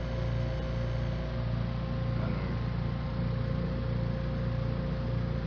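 The outdoor unit of a 1988 Tempstar 4-ton R-22 heat pump running in cooling, its compressor and condenser fan giving a steady hum with a constant mid-pitched tone. It is running while being recharged after a refrigerant leak, with the suction line temperature dropping.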